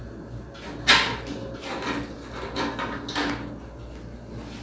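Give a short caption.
Clicks and clatter of pliers working on electrical wires at an electric water heater.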